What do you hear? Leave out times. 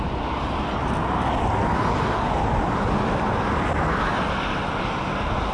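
Wind blowing hard across the microphone, a steady rushing and low rumble, with the noise of busy road traffic underneath.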